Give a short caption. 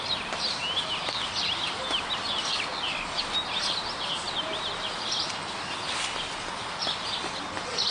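Small birds chirping: many short, high calls scattered throughout, over a steady outdoor background hiss.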